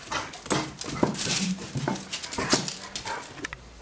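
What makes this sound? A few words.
dog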